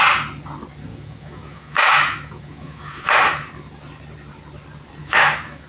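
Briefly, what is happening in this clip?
Knife cutting a block of Japanese curry roux into cubes.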